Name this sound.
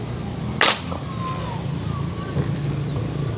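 air gun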